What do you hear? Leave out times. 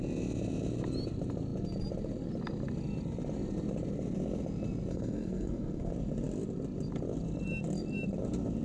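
Yamaha RX two-stroke motorcycle engine running steadily at low speed as the bike is ridden down a rough dirt trail.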